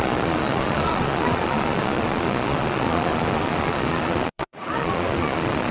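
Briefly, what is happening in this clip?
The Kaveri River's rocky cascade at Hogenakkal Falls: a steady, loud rush of white water pouring over boulders into a pool.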